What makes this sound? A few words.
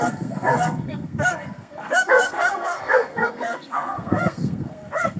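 dog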